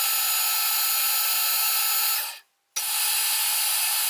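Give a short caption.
Metal lathe running under power while screw-cutting a thread, a steady loud whir with several high whining tones from its gearing.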